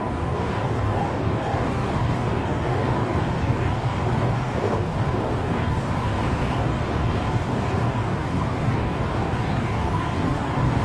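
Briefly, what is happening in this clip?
Steady running noise inside a 521 series electric train at speed: a low rumble of wheels on rail with a faint steady high tone over it.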